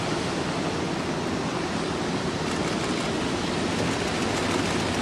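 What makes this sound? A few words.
train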